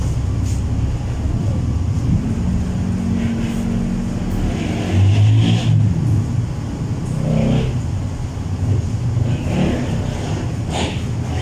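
A motor vehicle's engine running outside, swelling to its loudest about five and a half seconds in over a steady low rumble.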